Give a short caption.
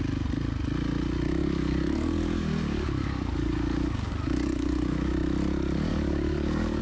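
Enduro motorcycle engine running steadily and loud.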